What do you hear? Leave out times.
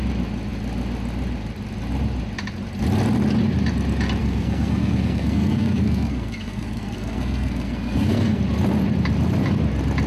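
Formula Offroad buggy's engine revving in short, uneven bursts as it climbs.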